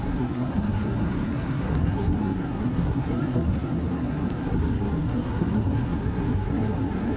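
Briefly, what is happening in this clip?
Steady road noise of a car driving, heard from inside the cabin.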